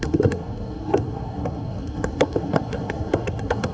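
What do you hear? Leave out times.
Hands working in shallow floodwater over a clogged storm drain, scooping out debris with small sharp splashes over a steady wash of water and rain.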